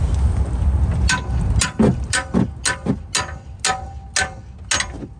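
A 10-pound hammer strikes the handle of a breaker bar about nine times, roughly two sharp metallic blows a second with a ring after each. It is hammering the socket on a very tight brake caliper bridge bolt to shock it loose. There is a short pause before a last blow near the end.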